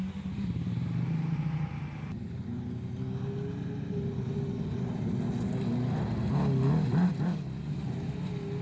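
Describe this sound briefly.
600 micro sprint car's motorcycle engine running as the car laps.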